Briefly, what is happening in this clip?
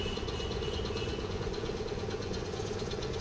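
Belt-driven double-piston (twin-cylinder) 3 HP air compressor running steadily, its 2 HP single-phase electric motor turning the flywheel and pump with an even, unbroken drone.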